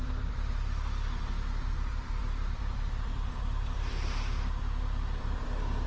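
Steady low drone of a heavy wrecker's diesel engine running to power the winch during the pull, with a brief hiss about three and a half seconds in.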